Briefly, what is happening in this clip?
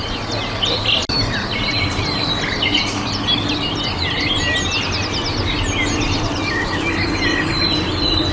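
Outdoor ambience of several small birds chirping and trilling throughout, over a steady low background hum.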